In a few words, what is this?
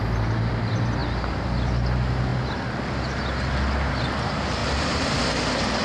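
fountain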